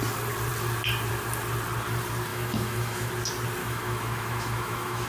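Olive oil heating in a frying pan on a gas burner: a few faint ticks over a steady low hum.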